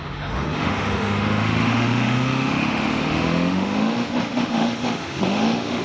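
A motor vehicle engine accelerating hard, its pitch rising steadily for about three seconds, then revving up and down.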